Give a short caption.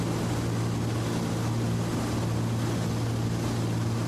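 Cessna T303 Crusader's two turbocharged six-cylinder piston engines and propellers running steadily in flight, heard inside the cockpit as a constant loud drone with one strong low hum and fainter tones above it.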